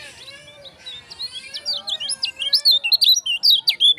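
Kecial kuning, a yellow white-eye, singing a fast run of high, sharp chirping notes that grows louder through the second half.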